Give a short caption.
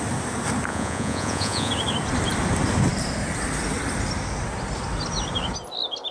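Small birds chirping and singing in quick high notes over a steady rush of outdoor background noise.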